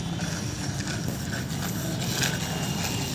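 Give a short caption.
A child's bicycle with training wheels rolling over a tiled floor: a steady rumble with scattered rattling clicks.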